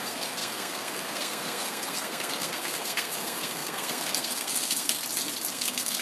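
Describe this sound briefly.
Heavy winter rain falling steadily on a deck and yard.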